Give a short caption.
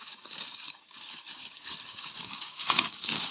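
Night insects trilling steadily in a high, even tone.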